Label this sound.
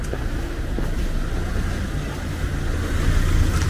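wind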